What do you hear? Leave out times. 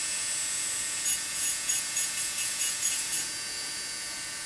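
Handheld electric rotary engraving tool running with a steady whine while its grey rubber abrasive point works over the glass, giving a scratchy hiss that pulses with each short stroke.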